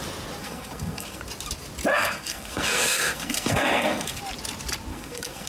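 Shiba Inu puppies giving a few short whimpers and yips, about one and a half and three and a half seconds in, with soft rustling, as one puppy is held down for a vaccine injection.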